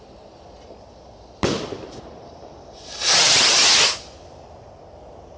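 Small 17 g fireworks rockets: a single sharp bang about one and a half seconds in, a rocket's burst overhead, then a loud whoosh lasting about a second as another rocket takes off from the launch tube.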